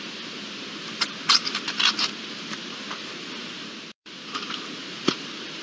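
Steady hiss of a trail camera's microphone at night, with a quick run of sharp clicks and ticks a second or so in. The sound cuts out for an instant near the middle, then a few fainter clicks and one sharper click follow.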